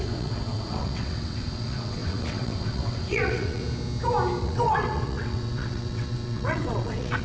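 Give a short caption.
A dog barking in short clusters of sharp barks.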